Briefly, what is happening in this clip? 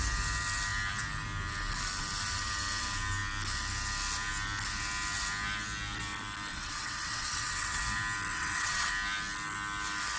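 Powertec TR-1700 cordless hair clipper running with a steady buzz as it is pushed up through short hair at the back of a head.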